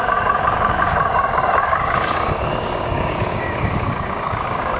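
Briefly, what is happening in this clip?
Truck engine sound running continuously, its pitch rising and falling as it revs.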